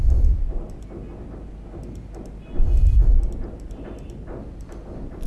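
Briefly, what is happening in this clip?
Computer mouse clicks.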